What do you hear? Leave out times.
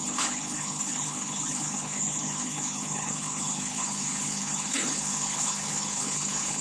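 Bench grinder motor running steadily while a hook knife is honed on its felt wheel charged with abrasive paste.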